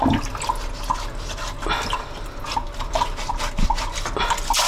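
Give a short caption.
Hands swishing and rubbing half-dried flounder in a pot of water, with irregular splashes and drips.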